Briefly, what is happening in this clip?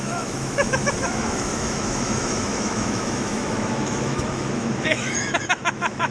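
Steady low machinery hum at a chairlift unloading station.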